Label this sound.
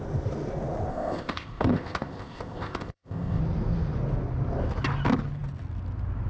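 skateboard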